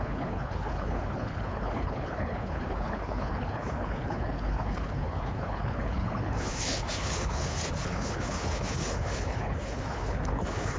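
River water flowing and lapping close by, a steady rushing noise. About two-thirds of the way in, a rubbing hiss in short repeated strokes joins it for a few seconds.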